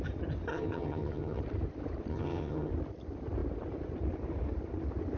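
Wind buffeting the microphone, a steady low rumble over the wash of shallow sea water, with one sharp click about half a second in.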